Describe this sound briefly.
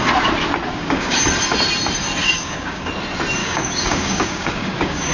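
Loaded covered grain hopper wagons of a freight train rolling past: steel wheels clacking over the rail joints, with brief high-pitched wheel squeals now and then.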